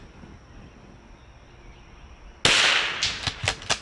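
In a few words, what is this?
rifle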